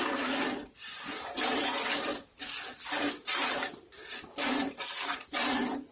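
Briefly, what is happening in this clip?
Milk squirting in repeated jets into a stainless steel stockpot as a cow is milked by hand, two milkers working the teats in a steady rhythm of short splashy squirts.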